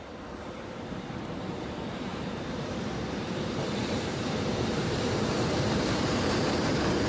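EH500 electric locomotive hauling a train of E721 series electric multiple-unit cars past at low speed, its rumble growing steadily louder as it comes close and the cars roll by. A steady hum runs under the rumble.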